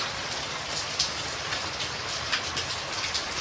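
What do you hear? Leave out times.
Steady pattering water noise, dense with small drips and splashes.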